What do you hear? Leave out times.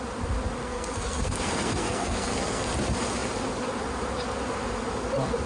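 Swarm of honey bees buzzing in a steady drone of many wings.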